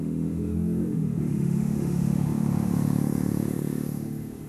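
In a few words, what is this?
motor vehicle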